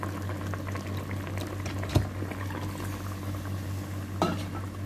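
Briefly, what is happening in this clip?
Chicken and molokhia stew simmering in a stainless steel pot.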